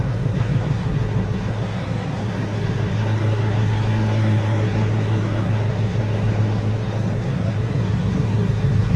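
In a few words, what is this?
car engine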